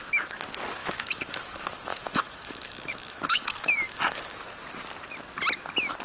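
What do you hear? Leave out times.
Jack Russell terrier playing with a ball in snow: scattered crunches and taps of paws and ball in the snow, with short high squeaks now and then.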